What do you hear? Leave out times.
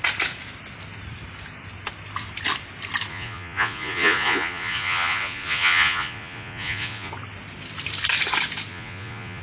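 Muddy water sloshing and splashing in a shallow ditch as someone wades and gropes through it by hand, with irregular sharp splashes and slaps.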